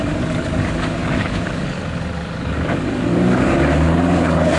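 Toyota Hilux four-wheel-drive engine under load climbing a rutted rocky dirt track, the revs rising about three seconds in and loudest near the end before easing off.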